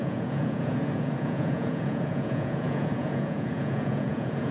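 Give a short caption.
Steady roar of a gas-fired glory hole, the glassblowing reheating furnace, with its burner and blower running while the glass on the blowpipe is reheated.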